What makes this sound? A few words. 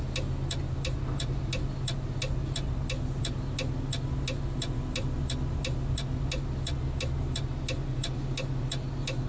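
ticking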